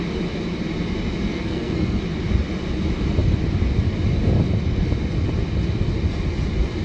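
Long rake of Yeoman hopper wagons on a stone train rolling past, with the steady noise of their wheels running on the rails.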